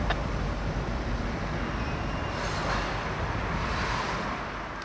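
Diesel helper locomotives passing close by: a steady rumble of engines and wheels on the rails, fading away near the end.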